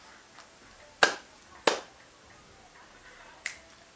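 Two sharp finger snaps about half a second apart, a little over a second in, then a fainter click near the end.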